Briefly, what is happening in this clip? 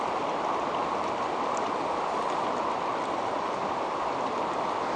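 Shallow, rocky river rushing and burbling over stones and boulders, a steady wash of water noise.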